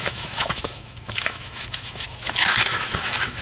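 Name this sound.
plastic folder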